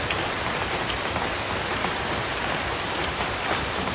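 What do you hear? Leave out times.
Steady rain falling on broad banana and palm leaves, a constant hiss dotted with many separate drop hits.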